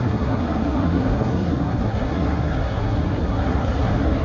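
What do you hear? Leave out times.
KTM RC 390's single-cylinder engine ridden hard, its pitch climbing and falling repeatedly with the throttle and gears, over a heavy rush of wind on the bike-mounted microphone.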